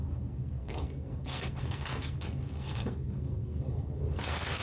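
Rustling of clothing as garments are put down and picked up from a counter: scattered soft rustles, then a louder stretch of rustling near the end. A steady low hum runs underneath.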